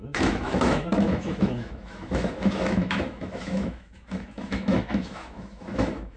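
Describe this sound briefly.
Plastic poultry drinkers being handled and set down on a plastic tray.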